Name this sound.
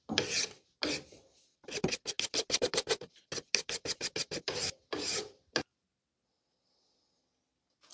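file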